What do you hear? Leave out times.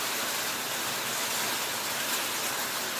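Heavy rain falling steadily on a corrugated metal roof and broad leaves, an even hiss that holds at a constant level.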